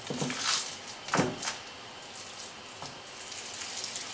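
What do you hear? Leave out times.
Raw ground-beef meatballs being rolled between the palms and set down on a plate: scattered soft, wet slaps and clicks over a quiet room.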